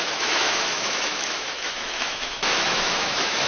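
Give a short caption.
Strings of firecrackers going off.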